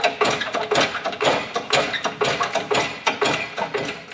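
Rapid, irregular metallic clicking and rattling of steel press tooling (a pushing rod, washers and spacers) being handled and adjusted under a hydraulic shop press ram.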